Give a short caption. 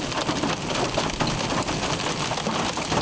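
Heavy rain and hail pelting down in a severe thunderstorm: a dense, steady clatter of countless small impacts.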